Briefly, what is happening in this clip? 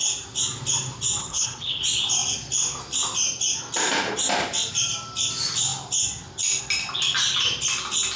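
Red-whiskered bulbul nestlings begging for food.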